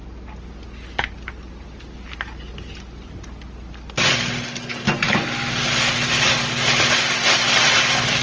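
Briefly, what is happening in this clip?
Scattered light clicks and taps.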